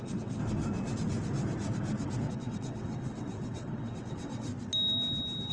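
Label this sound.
brush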